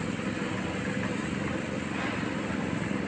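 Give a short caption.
Heavy diesel engine of an excavator running steadily close by.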